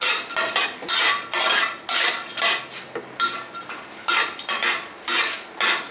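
Metal spatula scraping and knocking around a wok as Sichuan peppercorns and star anise are stirred in hot oil, in quick repeated strokes about two a second.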